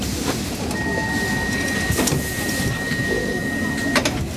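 Inside a Stockholm metro C6 carriage at a platform: a low rumble with a few clicks, a thin steady high tone held for about three seconds, and a sharp knock near the end.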